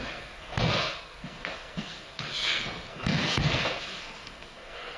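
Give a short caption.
Aikido breakfalls on a padded tatami mat.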